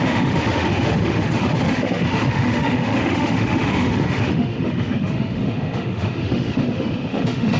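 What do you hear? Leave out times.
Kongu Superfast Express's LHB coaches running along the track: a steady rumble with the wheels clacking over the rail joints.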